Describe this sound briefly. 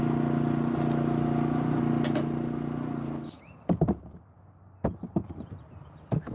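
The small engine of a hydraulic log splitter runs steadily while the wedge splits oak into chunks.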